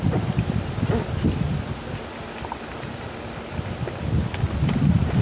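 Wind buffeting the camera microphone: an uneven low rumble that eases off in the middle and rises again near the end, with a couple of faint handling clicks.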